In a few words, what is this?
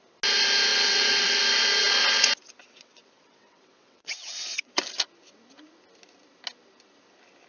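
power drill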